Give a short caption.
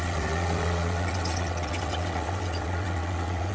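Crawler bulldozer's diesel engine working steadily under load as it pushes dirt.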